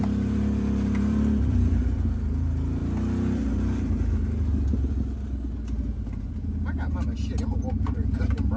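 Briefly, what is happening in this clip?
Side-by-side utility vehicle's engine running as it drives, its pitch rising and falling with the throttle, heard from inside the open cab.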